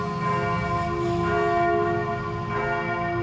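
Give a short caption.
Single swinging church bell tuned to f′ ringing alone, struck at an even, slow pace, its tones humming on between strokes.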